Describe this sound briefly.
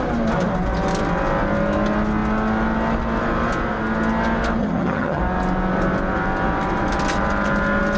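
Peugeot 106 S16 rally car's four-cylinder engine heard from inside the cabin.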